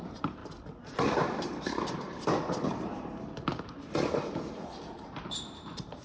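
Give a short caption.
Tennis rally on an indoor hard court: a string of sharp pops from rackets striking the ball and the ball bouncing, each echoing around the large hall.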